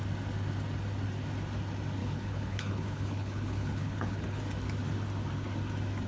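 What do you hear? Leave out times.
A wooden spatula stirs thick tomato masala in a non-stick kadai, tapping lightly against the pan a handful of times. Under the taps runs a steady low hum with a noisy haze above it.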